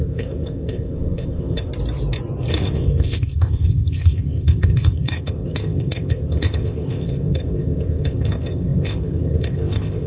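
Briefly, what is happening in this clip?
Inside a 4x4 driving slowly along a snow-covered forest track: a steady low engine and tyre rumble with frequent small clicks and rattles from the cabin.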